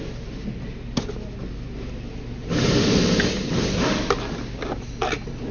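Fingers rubbing and scraping on a cardboard box and its packing tape, loudest about two and a half seconds in, with a sharp click before it and a few light taps and clicks after it.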